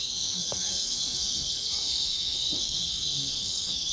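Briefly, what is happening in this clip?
Steady, high-pitched drone of a dense insect chorus in tropical swamp forest, with a few faint ticks underneath.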